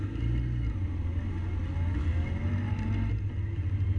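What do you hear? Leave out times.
Motorcycle engine running as the bike is ridden along, a loud steady low rumble.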